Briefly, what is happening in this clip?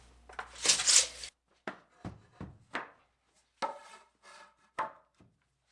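Wooden framing studs being handled, knocking and clattering against each other and the concrete floor in a string of irregular woody knocks. A brief scraping rub comes just before the knocks begin.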